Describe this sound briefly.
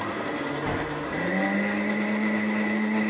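Electric mixer grinder switched on.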